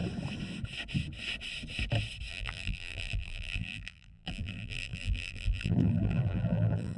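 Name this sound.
hull scraping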